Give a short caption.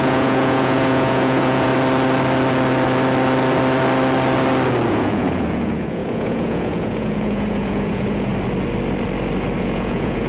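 Radio-controlled tug plane's engine and propeller heard from on board.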